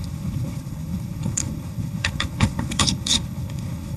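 Light, sharp clicks and taps of small tools against the parts of a partly disassembled mirrorless camera body. They come in a quick irregular cluster in the middle, with a few fainter ticks around it.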